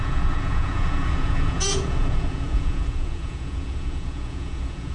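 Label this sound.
elevator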